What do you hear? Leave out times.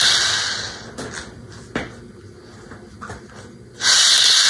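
HO scale passenger car on turned metal Roll-Tru wheels rolling along model railroad track, pushed by hand: a light hissing rolling sound in three short pushes.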